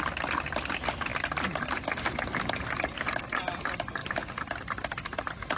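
A group of people clapping, a dense, uneven patter of handclaps that thins out near the end.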